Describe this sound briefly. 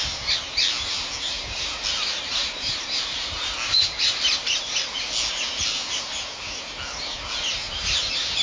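A large flock of rose-ringed parakeets calling all at once.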